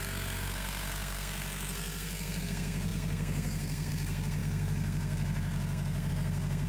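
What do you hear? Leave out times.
FAWDE 20 kVA generator set's diesel engine running steadily at constant speed.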